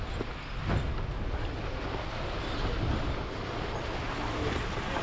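Passenger bus driving along a rough dirt road, a steady low rumble of engine and road noise with occasional jolts, heard from inside the bus.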